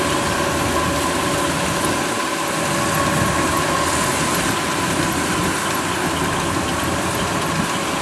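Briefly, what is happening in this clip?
Kubota DC93 combine harvester running steadily under load as it cuts and threshes flattened, waterlogged rice: a continuous diesel drone with a steady whine over it.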